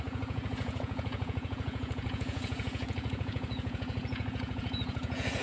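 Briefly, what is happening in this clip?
A small engine idling steadily with an even, fast putter.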